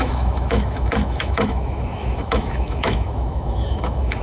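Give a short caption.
A cat digging in loose soil and mulch with its front paws.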